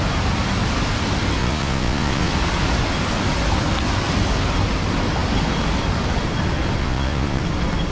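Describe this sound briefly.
Steady, even street noise of wind, rain and passing road traffic blending into one continuous hiss and rumble, with no single event standing out.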